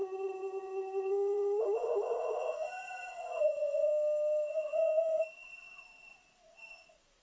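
Greyhound rooing: one long, drawn-out howl that lifts a little in pitch partway through and dies away about two-thirds of the way in.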